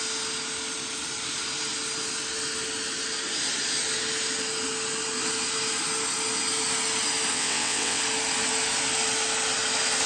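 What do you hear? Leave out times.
RC MD 600N scale helicopter in flight: its model gas-turbine engine, main rotor and the electric ducted fan that supplies its tail air run together as a steady whine, one held tone over a loud rushing air noise. The ducted fan is turned down on its throttle curve to cut its current draw.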